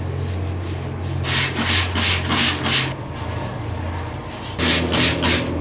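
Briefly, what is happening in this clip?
Curly hair being wetted with water to refresh the curls.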